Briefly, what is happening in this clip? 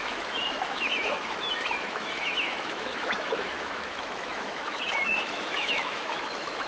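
Steady rush of a flowing stream.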